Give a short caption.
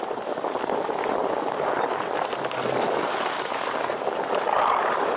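Skis hissing and scraping over packed, groomed snow during a fast run, with wind rushing over the microphone; the noise swells and eases repeatedly.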